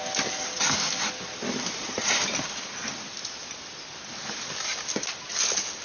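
Scattered faint scuffs, taps and rustles of climbing: shoes and hands scraping on the boulder's rock and harness gear shifting as a climber moves up, with a few sharper clicks, the sharpest about five seconds in.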